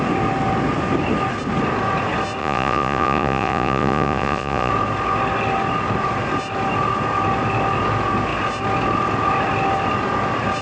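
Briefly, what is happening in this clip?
Steady rumble of a ship under way, pushing its bow through sea ice, with a constant high whine over it.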